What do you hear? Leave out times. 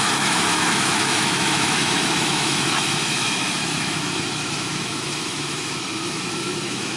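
Passing motor vehicle engine noise.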